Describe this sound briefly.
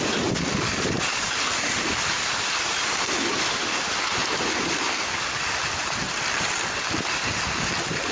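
Skis sliding over groomed, packed snow with a steady hiss, mixed with wind rushing over the handheld camcorder's microphone.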